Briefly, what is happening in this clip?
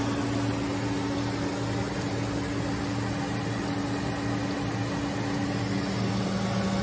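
Steady electrical hum and whir from a powered-up Biglia B 750 CNC lathe and its electrical cabinet, with several steady low tones under a noisy haze.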